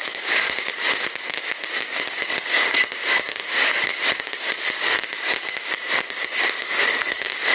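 A fireworks display going off in a rapid, continuous run of sharp bangs and crackles, several a second.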